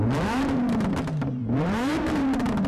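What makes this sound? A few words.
car engine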